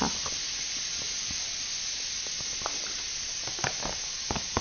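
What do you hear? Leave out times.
A steady high hiss, with scattered light clicks and rustles as a paper certificate is handled close to the microphone.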